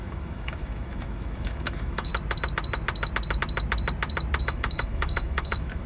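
3-quart Instant Pot control panel beeping as its button is pressed to set the cook time, a quick even run of short high beeps about four a second that starts about two seconds in.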